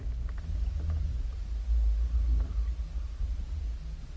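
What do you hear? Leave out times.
Low, uneven rumble of water moving around an underwater camera's housing, with a few faint clicks and knocks.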